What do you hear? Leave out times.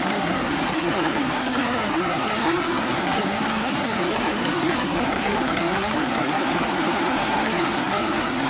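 1960 AJS 650 motorcycle's parallel-twin engine running at a steady, unchanging pitch.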